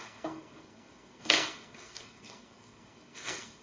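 Chef's knife cutting through the base of a celery head on a cutting board: a light tap about half a second in, then one loud, crisp crunch about one and a half seconds in, and a softer crisp sound near the end as the stalks come apart.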